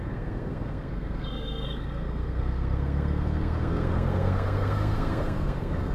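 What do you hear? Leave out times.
A motorcycle engine and wind noise heard from the moving bike.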